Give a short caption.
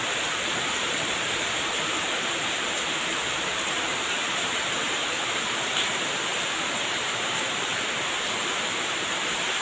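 Heavy rain falling steadily on leaves and wet ground: a dense, even hiss with a few faint ticks from single drops.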